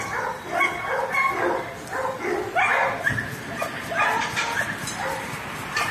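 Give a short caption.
A dog barking and yipping in short repeated calls.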